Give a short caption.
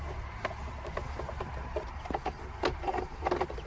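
Small clicks and taps of hard plastic being handled and worked with a screwdriver at a car glove box door's handle opening.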